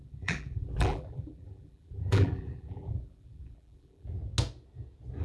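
Four sharp knocks and clicks, spaced a second or two apart, as the braided pull-out hose of an IKEA Ringskar kitchen mixer is drawn up through its stainless steel spout.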